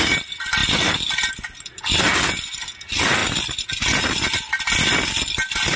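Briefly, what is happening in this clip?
Manual chain block (chain hoist) being worked by pulling its steel hand chain hand over hand.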